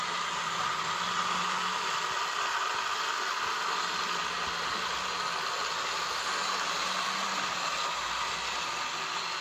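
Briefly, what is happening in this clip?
Model trains running on the layout: a steady whirr of small electric motors and wheels rolling on the track, with a faint wavering hum.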